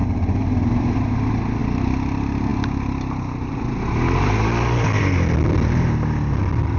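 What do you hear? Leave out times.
ATV engine running as the quad drives through a shallow river, churning up spray.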